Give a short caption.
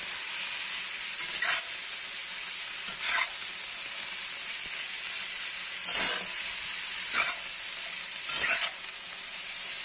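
Stir-fry sizzling in a metal wok.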